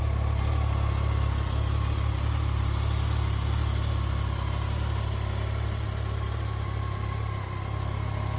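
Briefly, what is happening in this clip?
Yamaha Tracer 900 GT's 847 cc inline three-cylinder engine idling steadily.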